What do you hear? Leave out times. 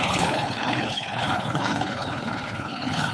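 Diesel farm tractor engines running under load while pulling trailers over a dirt track, the engine note rising and falling as the tractors drive.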